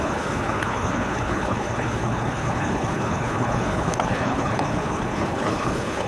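Steady low rumble of distant engine noise, with a few sharp clicks about half a second in and again past the middle.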